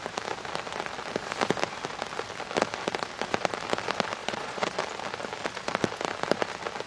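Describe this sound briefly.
Steady rain falling on a tarp shelter and the forest floor, with many separate drop hits.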